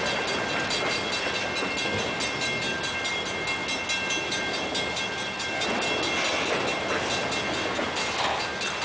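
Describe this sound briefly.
Freight train autorack cars rolling past on the rails as the train pulls into the yard. The wheels make a continuous rumbling noise that swells and fades, with steady high-pitched ringing tones running through it.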